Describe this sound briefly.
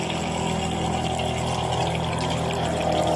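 Brewed coffee poured from a glass Chemex into a small glass carafe.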